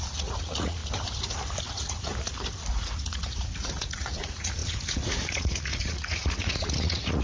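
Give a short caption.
Golden retrievers sniffing and nosing through grass close by, with irregular rustling and light steps over a steady low rumble.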